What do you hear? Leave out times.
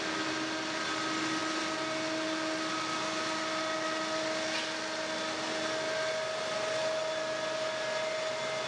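Freight train cars rolling slowly past on the rails: a steady wheel-on-rail noise with a few held, ringing tones that come and go.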